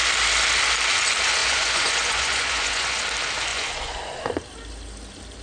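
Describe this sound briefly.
Chicken thighs sizzling hard in hot oil and bubbling teriyaki sauce in a nonstick frying pan.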